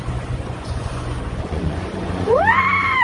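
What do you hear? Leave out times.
A small motorboat's outboard motor running steadily under way, with wind and rushing water.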